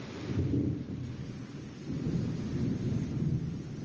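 Thunder rumbling and rolling over a steady hiss of rain, the rumble swelling about half a second in and again through the middle.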